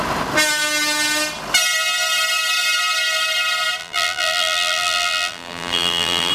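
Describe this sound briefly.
A line of farm tractors driving past with engines running and tyres on tarmac, while horns sound in long blasts.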